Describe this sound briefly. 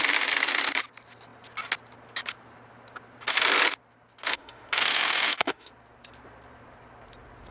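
Handheld power ratchet running in several short bursts.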